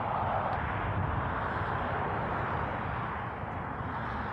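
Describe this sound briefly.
A vehicle passing.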